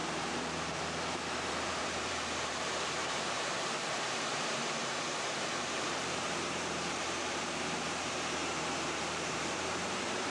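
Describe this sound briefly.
Inside the cockpit of a Mudry CAP 10B aerobatic plane: its four-cylinder Lycoming engine and propeller running under a loud, steady rush of wind.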